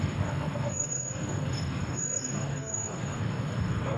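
Steady street noise of vehicle engines running, mixed with indistinct voices.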